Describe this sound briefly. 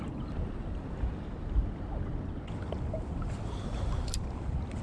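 Wind rumbling on the microphone over small waves lapping at the bank.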